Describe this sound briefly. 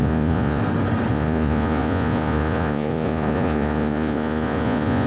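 Doosan 500LC-V excavator's diesel engine running steadily at close range.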